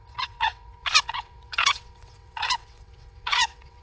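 Fast-forwarded recording of hand work with a dial caliper: short, high-pitched squeaky chirps, roughly one a second, over a faint steady whine.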